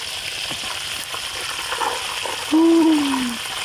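Hot oil sizzling steadily as a whole duck deep-fries in a steel wok. About three quarters of the way through, a brief, louder low hoot-like tone sounds, falling slightly in pitch.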